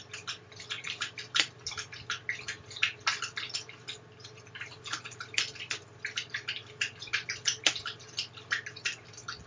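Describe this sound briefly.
Typing on a computer keyboard.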